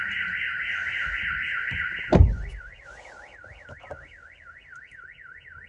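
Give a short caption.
Aftermarket car alarm siren going off in a 2020 Mazda 3, tripped while armed. A few clicks and knocks come first.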